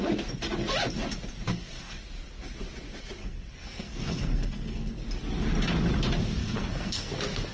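Lift car doors of a Schindler 5500 traction lift sliding open with a low rumble that builds from about halfway through, after a few light knocks. A couple of footsteps near the end.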